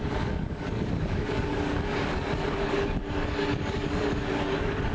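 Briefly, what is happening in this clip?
Fire apparatus engine and pump running steadily to feed an aerial ladder's water stream: a loud mechanical drone with a few held tones, over wind rumbling on the microphone.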